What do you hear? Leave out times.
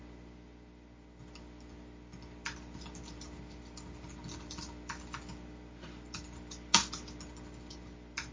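Typing on a computer keyboard.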